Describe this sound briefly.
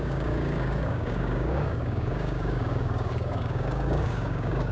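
Off-road enduro motorcycle engine running continuously.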